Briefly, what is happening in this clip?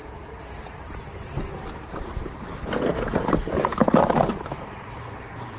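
Hands rummaging through a cardboard box of small boxed parts: cardboard scraping and rustling with scattered light clicks.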